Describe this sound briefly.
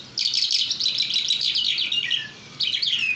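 A caged songbird singing long runs of rapid chirping, warbling phrases, with short pauses between bursts.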